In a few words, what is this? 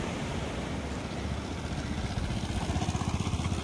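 motorcycle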